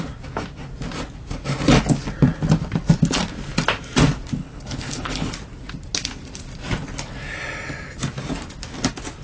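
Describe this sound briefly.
Scissors cutting and scraping along packing tape on a cardboard box, with tape tearing and cardboard flaps rustling, in irregular scrapes and snips.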